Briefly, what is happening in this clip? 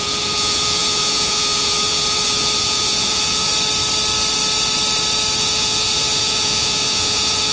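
Drone motor spinning a three-blade propeller inside a 3D-printed guard ring on a test stand.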